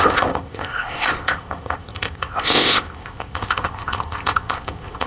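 Light clicks and taps of a small plastic speaker cabinet being handled and turned over as a small Phillips screwdriver is fitted into the screws on its back. There is one short rustle about two and a half seconds in.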